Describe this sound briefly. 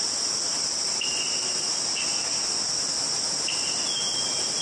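Steady high-pitched drone of an insect chorus.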